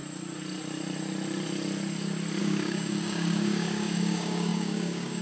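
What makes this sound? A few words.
insects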